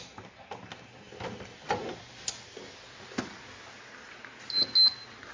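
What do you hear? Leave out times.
Hard plastic clicks and knocks as power supply cables and connectors are handled and plugged into a power supply tester.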